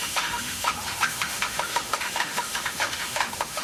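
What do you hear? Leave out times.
Metal spatula scraping and clacking against a steel wok as an egg mixture is stirred and fried over a gas flame, with a steady sizzle underneath.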